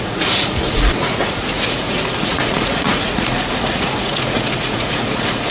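Cake batter scooped and spread by gloved hands into steel cake rings: soft handling noises with a handful of scattered sharp clicks and taps, the loudest right at the start and about two and a half seconds in.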